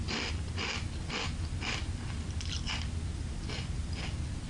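Chewing of crispy Thai spicy-flavour rice crackers: short dry crunches about two a second, growing fainter and more irregular after the first two seconds.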